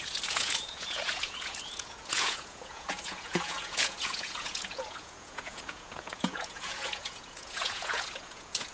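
Water ladled from a clay water jar and poured into a metal wok, splashing and trickling in several separate pours. Near the end, a sharp knock as the wok is set down on the hearth stones.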